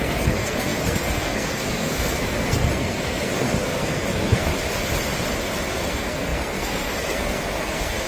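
Small sea waves breaking and washing up the shore in a steady surf, with wind buffeting the microphone.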